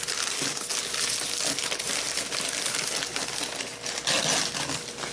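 Newspaper packing being crumpled and rustled by hand as it is pulled out of a shipping box, with a louder crinkle a little over four seconds in.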